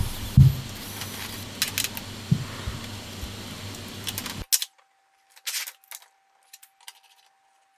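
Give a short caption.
Scattered metallic clicks and clinks of steel tools and parts being handled.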